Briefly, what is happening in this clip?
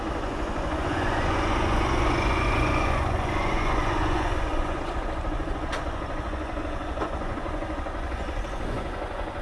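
Honda CG Fan 160's single-cylinder engine running at low speed.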